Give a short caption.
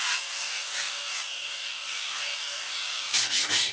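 Sanding on a steel lawn mower deck: a steady sanding hiss.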